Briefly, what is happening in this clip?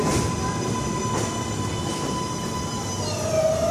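New York City Subway L train arriving and braking on elevated track: a steady rumble with irregular wheel clacks over rail joints and a steady high tone.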